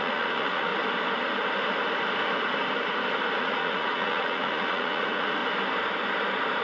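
Loud, steady static hiss, as from an untuned analogue television, cutting off suddenly at the end.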